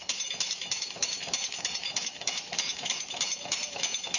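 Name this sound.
trip hammer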